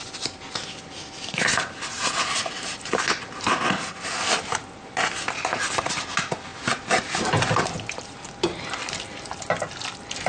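A foil tuna pouch being torn open and crinkled as the tuna is squeezed into a saucepan, then a spatula stirring and scraping in the pan. It comes as a string of light clicks, taps and rustles.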